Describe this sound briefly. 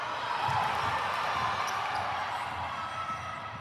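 Basketball bouncing on a court amid steady crowd noise in a gym.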